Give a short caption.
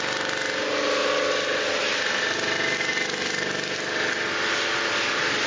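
Sunnen HBS-1300 resurfacing machine running as it cuts the deck of a Volvo 240 cylinder head flat, the table carrying the head back and forth under the cutter. A steady mechanical noise, with ringing tones that shift and come and go over it.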